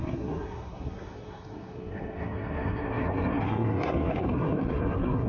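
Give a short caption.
Jet noise from two F-15C Eagle fighters maneuvering overhead.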